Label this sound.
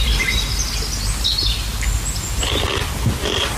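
bird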